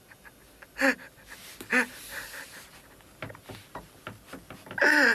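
A young man laughing behind his hand: short breathy bursts of laughter about one and two seconds in, and a louder burst of laughter near the end, with faint clicks between.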